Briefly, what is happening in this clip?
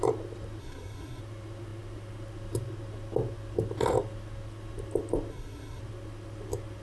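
Scattered small clicks and taps as a watch movement is handled and set into a plastic movement holder on a bench mat: about nine irregular clicks.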